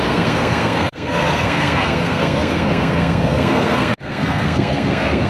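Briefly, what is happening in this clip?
The turboprop engines of a de Havilland Canada DHC-6 Twin Otter floatplane running as it taxis on the water, a steady propeller drone with a faint high whine.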